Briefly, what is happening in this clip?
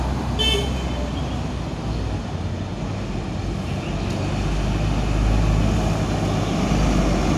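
Double-decker bus engines and street traffic.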